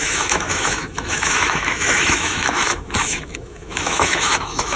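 Paper pages of a handmade junk journal being handled and turned: a faint, uneven rustle with a few light ticks.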